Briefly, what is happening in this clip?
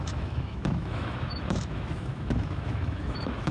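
Aerial firework shells bursting: about six sharp bangs at irregular intervals over a low rumble.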